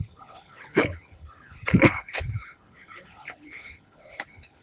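Steady high-pitched chirring of insects, with a few thumps and rustles of footsteps among fallen branches and leaves about one and two seconds in.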